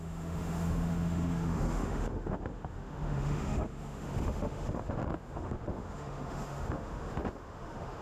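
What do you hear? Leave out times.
Diesel freight train running: a steady low engine drone that swells and fades, with repeated sharp clicks and occasional high squeals rising and falling.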